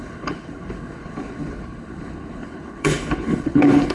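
Plastic handling knocks and rattles as the Magnum X5 airless paint sprayer's prime tube is pushed through the hole in a plastic bucket lid. There are a couple of faint clicks first, then a cluster of sharp knocks about three seconds in, the loudest a little before the end.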